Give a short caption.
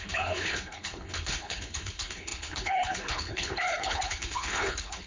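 A black-and-tan Shiba Inu whining and yipping in short, high cries that rise and fall, while it sits waiting at its food bowl.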